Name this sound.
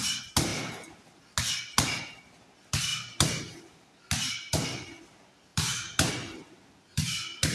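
punching bag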